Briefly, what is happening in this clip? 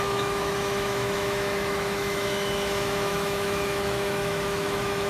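Woodmaster WM-D200CNC-FR CNC double-end oval tenoning machine running as its cutters shape tenons on clamped wood. It makes a steady whine over an even rushing noise.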